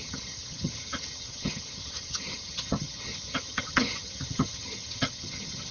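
Kitchen knife cutting through floured, folded noodle dough and tapping a plastic cutting board: a soft knock at each stroke, about ten irregular cuts, some louder than others.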